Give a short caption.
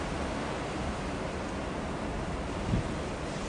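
Waves breaking and washing on a pebble storm beach, with wind buffeting the microphone.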